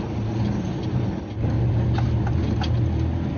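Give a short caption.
Mitsubishi L300 pickup driving, heard from inside the cab: its engine runs steadily over cab and road noise.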